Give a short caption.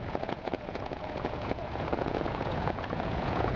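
Heavy rain pouring onto a flooded street and splashing into standing water, a steady hiss.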